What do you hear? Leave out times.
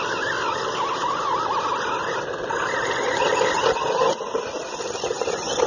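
Electric motor and gears of a 1/12-scale two-wheel-drive RC truck whining as it is driven, the pitch rising and falling with the throttle.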